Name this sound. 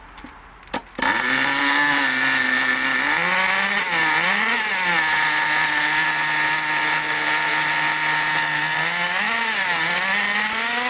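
nitro RC engine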